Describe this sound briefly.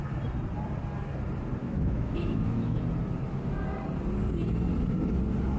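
Motorcycle engine running steadily under way, amid the noise of surrounding city road traffic.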